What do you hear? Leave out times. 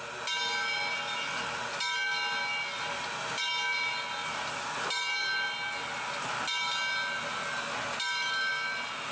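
A Lionel O-scale model freight train on three-rail tubular track.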